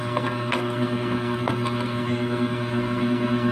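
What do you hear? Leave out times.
Scattered plastic clicks and taps from handling an analog multimeter's case and working a screwdriver on its back battery cover.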